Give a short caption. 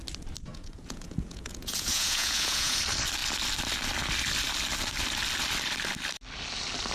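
Smelts frying in hot oil in a cast iron pan.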